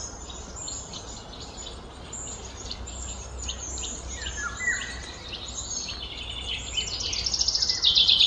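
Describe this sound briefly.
Outdoor bird calls.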